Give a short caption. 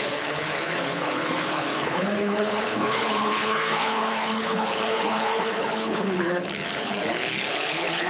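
Several demolition derby cars' engines revving and running hard, their pitches rising and falling over one another as they accelerate and slow.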